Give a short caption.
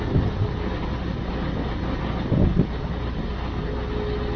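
Rotax flat-four aircraft engine idling steadily with the propeller turning, its twin Bing carburettors being balanced at idle. A few short sharp knocks come through now and then.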